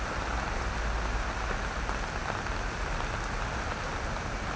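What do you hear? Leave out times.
Steady rain falling on wet paving.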